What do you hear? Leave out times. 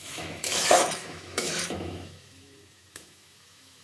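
Metal spatula scraping and knocking against a metal kadhai while softened, cooked pumpkin is stirred and lightly mashed, in a dense run of irregular clicks and scrapes.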